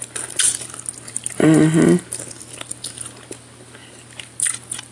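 Close-up chewing of a mouthful of chicken and rice, with soft wet mouth clicks and a short hummed "mm" about two seconds in.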